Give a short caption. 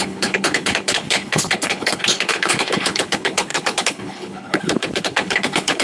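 Hammers driving nails into wooden roof formwork boards.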